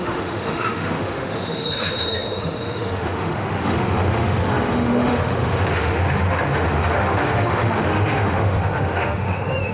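Passenger train running on the rails: steady rolling rumble and clatter of the wheels over the track, with a brief high wheel squeal about one and a half seconds in.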